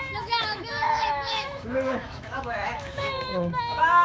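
A young child's high voice calling out in a string of short wordless sounds, with other voices mixed in.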